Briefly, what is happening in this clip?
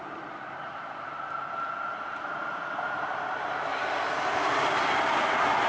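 LA Metro light rail train approaching and passing close by, growing steadily louder, with a faint high whine that rises slightly in pitch.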